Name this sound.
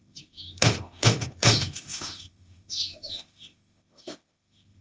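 hoof knife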